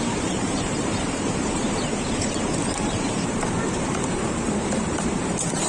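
A spoon clicking against thin metal trays as eggs are beaten and seasoned flour is stirred, with scattered light clinks that come more often toward the end, over a steady outdoor background hiss.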